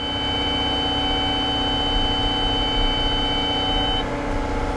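Cat 315 excavator's engine and hydraulics working under digging load: a steady hum with a high whine that cuts off about four seconds in.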